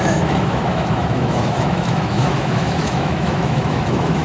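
BriSCA F1 stock cars' V8 engines giving a loud, steady low rumble as the cars pass one after another on the dirt oval.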